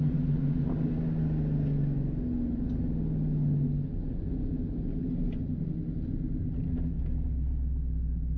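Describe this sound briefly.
Cammed 1996 Mustang GT's 4.6-litre V8 running through long-tube headers, a catless off-road H-pipe and Borla Stinger mufflers, heard from inside the cabin. It pulls hard through the gears.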